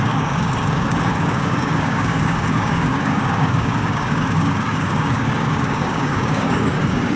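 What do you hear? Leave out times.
Ride-on miniature railway train running along the track: a steady rumble of wheels on rail with a few sharp clicks.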